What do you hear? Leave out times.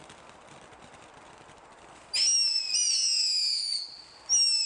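Panta 'Killer Bees' fountain firework burning with a steady hiss of spraying sparks.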